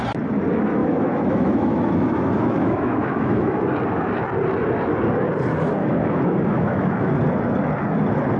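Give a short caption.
Heavy eight-wheeled military cargo truck's diesel engine running steadily and loud.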